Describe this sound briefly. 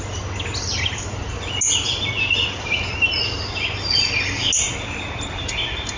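Small songbirds chirping and calling at a seed feeder in many short, high notes.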